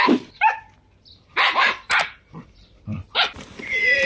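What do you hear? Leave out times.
Dogs barking and yipping.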